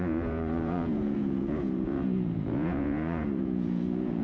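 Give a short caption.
Motocross dirt bike engine heard from on board, revving up and falling off again and again as the rider works the throttle through corners and jumps.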